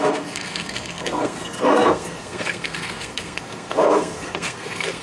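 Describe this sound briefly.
Soft scratching and picking as the old glue bead and rotted foam surround are peeled off a loudspeaker's frame by fingers and a thin tool.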